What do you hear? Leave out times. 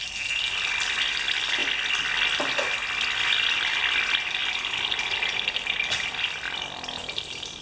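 Compressed air and water hissing and spraying out of the open valve on an electric twin-tank wheelbarrow air compressor as it builds pressure, spilling water onto the floor.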